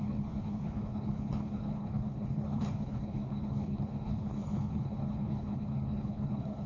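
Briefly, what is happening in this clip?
Steady hum of a Stadler Flirt Sm5 electric commuter train standing still, its auxiliary equipment and ventilation running, heard inside the passenger car.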